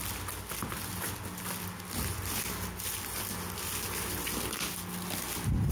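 Scissors snipping through a plastic mailer bag and the plastic crinkling as it is peeled back from bubble wrap, a run of quick sharp clicks and crackles. There is a louder handling thump near the end.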